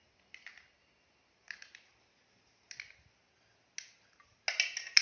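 Light plastic clicks and taps from toy fishing rods and plastic sea-animal toys being handled on a tile floor: single clicks about a second apart, then a louder cluster of clacks near the end.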